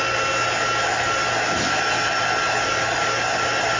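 Handheld craft heat tool running steadily, its fan blowing hot air with a constant thin whine, drying wet chalk paint on dowel rods.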